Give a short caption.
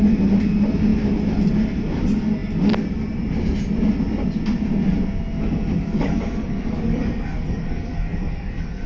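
Meitetsu 9500 series electric train running, heard from inside the front car: a steady rumble of wheels on rail, with a few sharp clicks.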